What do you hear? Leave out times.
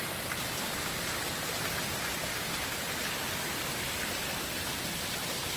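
Waterfall: water falling and splashing onto rock and into a shallow pool, a steady hiss with no breaks.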